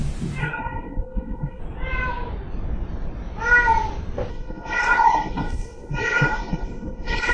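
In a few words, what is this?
cat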